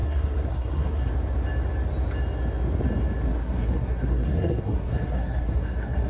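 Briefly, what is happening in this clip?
Kansas City Southern diesel locomotive running with a deep, steady drone as it rolls slowly past.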